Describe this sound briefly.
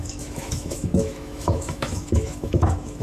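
Hands working spice rub into raw chicken drumsticks in a stainless steel bowl: a string of irregular short slaps and knocks as the meat is turned and pressed against the bowl, over a faint steady hum.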